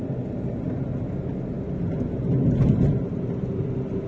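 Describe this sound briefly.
Steady engine and road noise inside a Hyundai i20's cabin while driving.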